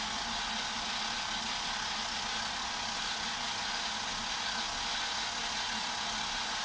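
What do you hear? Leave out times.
Small benchtop milling machine running at high speed, its spindle turning a thin homemade long-reach drill made from wire rod. Steady motor whine over a hiss.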